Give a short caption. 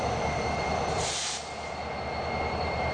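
Union Pacific EMD SD70ACe diesel locomotives, 16-cylinder two-stroke 710 engines, throttling up as a freight train pulls past.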